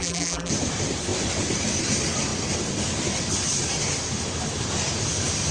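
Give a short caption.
Covered hopper cars of a BNSF freight train rolling past, a steady rumble with the clickety-clack of wheels over rail joints and a continuous high hiss from the wheels on the rails.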